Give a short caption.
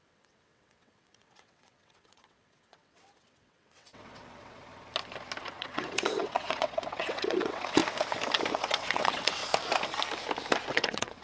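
Car tyre rolling over plastic cola bottles.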